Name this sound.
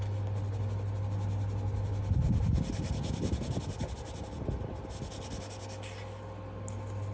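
pencil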